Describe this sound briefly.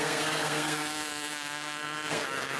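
Several 270-class micro sprint car engines racing on a dirt oval, running high and loud, their pitch repeatedly rising and falling as the cars accelerate down the straights and lift into the turns.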